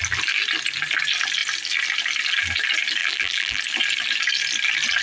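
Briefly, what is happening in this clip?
Chicken köfte patties deep-frying in a pot of hot oil: a steady sizzle and crackle of bubbling oil.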